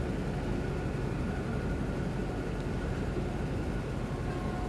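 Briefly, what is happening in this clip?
Steady rumble of a stationary diesel passenger train idling.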